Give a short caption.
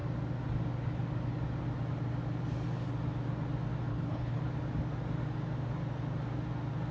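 Lincoln conveyor pizza oven running, a steady low hum from its air-impingement blower fans.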